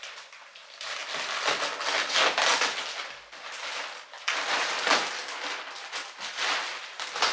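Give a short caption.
Plastic wrapping on a vacuum-packed memory foam mattress crinkling and crackling in irregular bursts as it is cut and pulled open.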